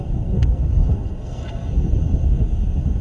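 Wind buffeting the microphone, making an uneven low rumble. A faint click comes under a second in, and two sharp clicks close together come near the end.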